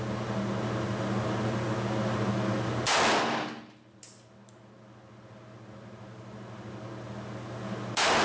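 Two shots from a Bond Arms double-barrel derringer, one about three seconds in and the second about five seconds later, each ringing briefly off the concrete-block walls of an indoor range lane. A steady ventilation hum runs under the first shot.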